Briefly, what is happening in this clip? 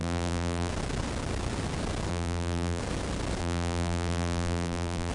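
Steady loud hiss of static with a faint low hum beneath it, unchanging throughout, with no distinct sounds standing out from it.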